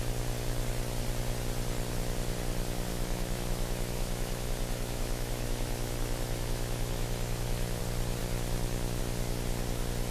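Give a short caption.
Steady electrical hum and buzz with an even hiss of transfer noise, unchanging throughout, with no sound of the action.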